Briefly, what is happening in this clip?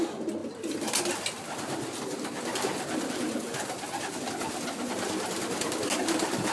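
A loft full of pigeons cooing together, a steady overlapping throaty burble.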